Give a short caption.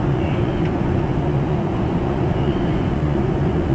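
Steady roar of a Boeing 747 upper-deck cabin in cruise, engine and airflow noise heaviest in the low range.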